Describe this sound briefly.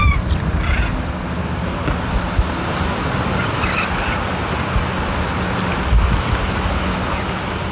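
Surf washing onto a sand beach.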